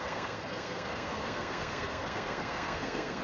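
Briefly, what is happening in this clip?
Double-stack intermodal freight train rolling past close by: a loud, steady rumble and rattle of the container well cars' steel wheels on the rails.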